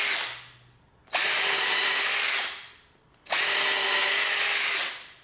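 Bauer 20V cordless drill with a titanium-coated twist bit, plunge-drilling into a solid oak block: three short bursts of motor whine about two seconds apart, each cutting in abruptly and winding down. The drilling is done in pecks, the bit backed out between plunges to clear the chips that otherwise cake in the hole and overheat the bit.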